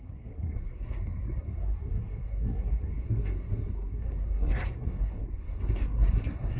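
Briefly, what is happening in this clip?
Kagoshima City tram running, heard from inside the car: a steady low rumble of wheels and running gear, with sharp clacks as the wheels cross rail joints and the crossings of a track junction.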